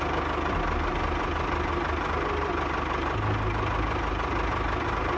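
Tractor engine sound running steadily with a low, even chugging beat.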